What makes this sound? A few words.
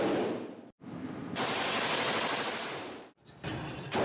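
gunfire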